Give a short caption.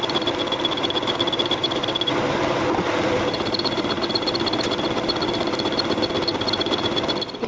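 CNC lathe set up as a makeshift mill, running a cut into a sawn steel workpiece: a steady machine whir with a high whine.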